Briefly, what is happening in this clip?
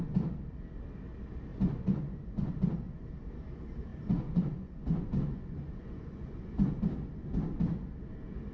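Tobu Tojo Line commuter train passing slowly over a level crossing.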